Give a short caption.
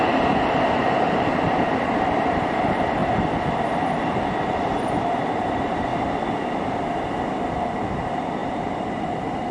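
TRA push-pull Tze-Chiang express (E1000 series) running through an underground station without stopping.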